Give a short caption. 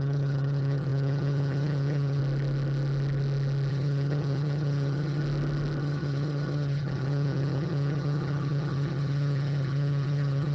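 Motorcycle engine running steadily while riding at road speed, with wind rushing past.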